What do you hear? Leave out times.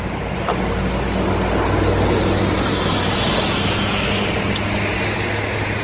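Motor vehicle noise.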